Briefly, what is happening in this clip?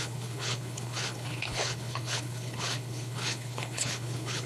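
Steel dental hand scaler scraping plaque off a dog's back tooth.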